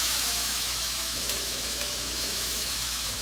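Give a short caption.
Sliced chicken breast sizzling in hot oil in a wok.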